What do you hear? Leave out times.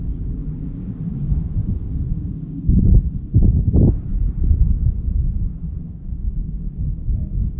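Wind buffeting the microphone: an uneven low rumble that swells and fades.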